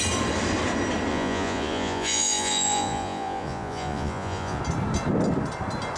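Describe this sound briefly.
Double-stack intermodal train's well cars rolling past close by: a steady rumble of steel wheels on rail, with high-pitched wheel squeal coming and going.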